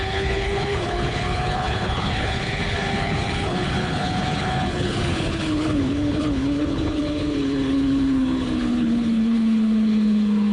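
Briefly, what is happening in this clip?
Suzuki GSX-R1000 inline-four engine at speed on a race track, with wind rush over the microphone. The engine note drops.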